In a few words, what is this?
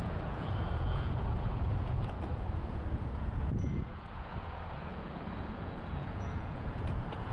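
background noise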